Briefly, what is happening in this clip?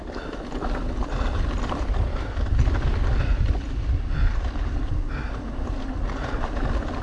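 Mountain bike riding down a rocky dirt trail, its tyres crunching over loose rock and the bike rattling with many short clicks.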